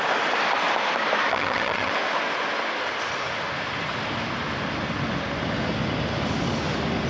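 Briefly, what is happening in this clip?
Autorack freight cars rolling past, steel wheels running on the rails with a steady noise.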